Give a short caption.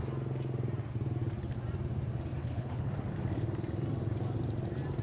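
Busy open-air market ambience: a motorcycle engine running nearby over background voices.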